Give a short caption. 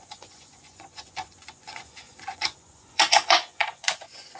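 Small screwdriver and fingers working at the screws under a wooden chair's seat frame: scattered clicks, taps and short scrapes as the screws are turned and handled.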